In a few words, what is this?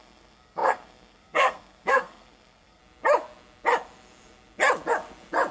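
dog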